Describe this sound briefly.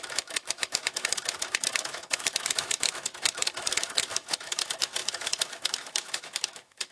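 Vintage Royal typewriter being typed on, its keys and typebars striking in a rapid run of sharp clicks. The clicks start sparse and pick up speed.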